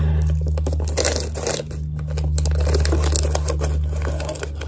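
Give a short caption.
Plastic M&M's Minis snack pouch being crinkled and torn open by hand, with irregular crackles and rips as the tear strip is pulled off and the opening picked at.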